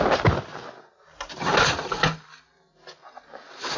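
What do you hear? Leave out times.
Wooden knocks, bumps and rustling as a storage bed's hinged wooden lid is lifted and bedding and clothes are handled, several separate bursts rather than one steady sound.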